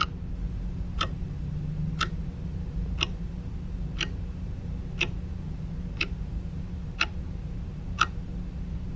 Sound effects > Objects / House appliances
Clock Ticking
I placed a large wall clock on the carpet with my recorder right up against the mechanical part of the clock and recorded it. Loops perfectly for any scene needing just an ambient clock sound ticking! Used in my visual novel: R(e)Born_ Recorded with Sony ICD-UX570, referenced with AKG K240.
clock, tic, time, wall-clock